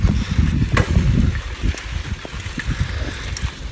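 Wind buffeting a phone microphone in an uneven low rumble while cycling, with a sharp click about a second in.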